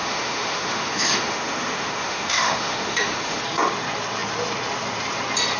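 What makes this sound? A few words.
cooking food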